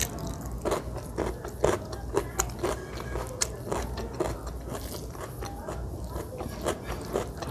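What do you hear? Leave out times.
Close-miked eating sounds: chewing with irregular wet clicks and smacks, and fingers mixing rice and chicken curry on a metal plate.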